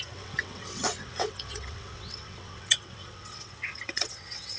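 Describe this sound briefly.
Eating rice, dal and saag by hand from a steel plate.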